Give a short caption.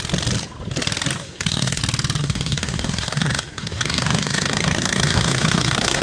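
Murray buggy's 7 hp engine running with the exhaust removed (open pipe) while the buggy is driven, the throttle opening and closing: loud stretches of engine noise broken by several drops in level.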